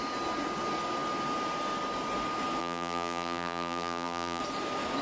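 653 series electric train pulling out of the station, a steady rushing run-out noise with a thin, constant high tone held over it.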